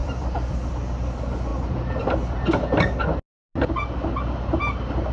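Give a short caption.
A train running along the rails, heard from on board: a steady low rumble with the wheels clacking over rail joints.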